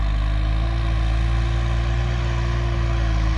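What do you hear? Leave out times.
New Holland TT4.75 tractor's diesel engine running steadily under load while ploughing.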